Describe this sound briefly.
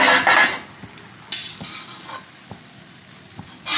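Metal slotted spoon scraping and clanking against a kadhai as fried corn tortilla chips are scooped out of hot oil, over a soft sizzle of the oil.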